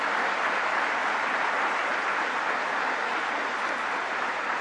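Theater audience applauding: a steady, even clatter of many hands that eases off slightly near the end.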